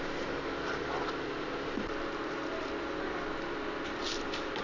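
Steady hum of shop equipment, with a few light clicks and taps near the end as chocolate crumbs are shaken from a plastic squeeze bottle onto a cream-covered waffle.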